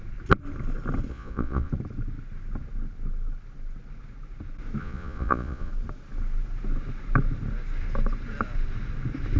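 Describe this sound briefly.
Choppy water slapping against a small boat's hull, with a steady low wind rumble on the microphone and many irregular knocks and splashes.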